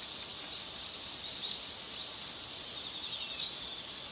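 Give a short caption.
Steady outdoor chorus of insects such as crickets, a dense high-pitched trilling made of fast pulses. Scattered short high chirps sound over it now and then.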